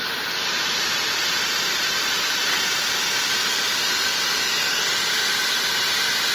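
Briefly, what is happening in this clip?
Funke 7m Fontäne, a 250 g ground firework fountain, spraying sparks with a loud, steady hiss.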